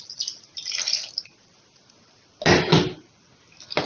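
Salted pork belly being washed by hand in a basin of white wine: faint wet splashing and dripping, with two louder splashes close together about three seconds in.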